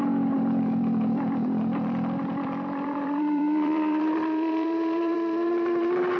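Racing motorcycle's engine heard onboard, running at high revs as the bike leans through a corner. The note sags slightly at first, then rises steadily from about two and a half seconds in as the rider accelerates.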